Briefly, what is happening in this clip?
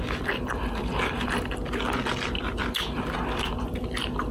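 Close-up mouth sounds of a person chewing tortilla chips, with irregular sharp crunches scattered through.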